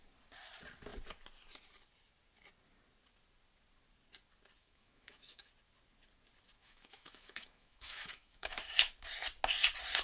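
Paper being handled and rubbed by hand: soft rustling at first, then louder, busier rubbing over the last three seconds or so.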